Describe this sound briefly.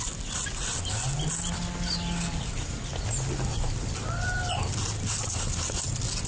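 Baby rabbits gnawing and chewing an apple close to the microphone.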